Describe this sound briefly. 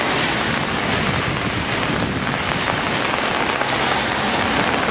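Steady rain falling on a wet street and pavement, an even hiss.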